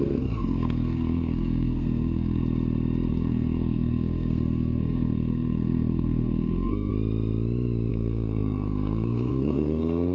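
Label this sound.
motorcycle engine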